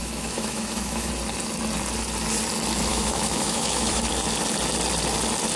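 Chicken makhani gravy sizzling in a clay handi on the stove, a steady hiss that grows louder and cuts off abruptly near the end.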